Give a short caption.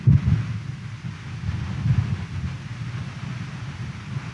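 Steady low rumble of a large church's room noise during a pause in the Mass.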